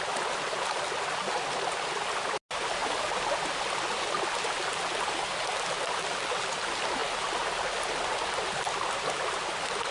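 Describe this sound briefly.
Steady rain falling onto a wet, puddled surface: a dense, even hiss of many scattered drop splashes.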